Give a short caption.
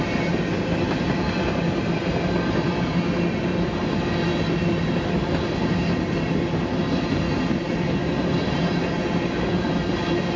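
Grain train's freight cars rolling past on the rails: a steady, unbroken rumble of wheels with a constant hum and some clickety-clack.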